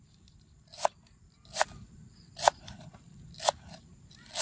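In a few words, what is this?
knife chopping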